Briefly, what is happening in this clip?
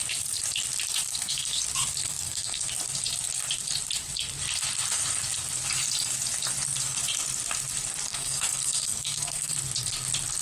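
Shrimp fritter batter frying in hot oil in a wok.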